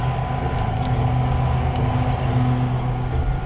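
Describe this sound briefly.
Steady low engine rumble with a faint steady hum above it, from the radio-controlled scale models at the water's edge.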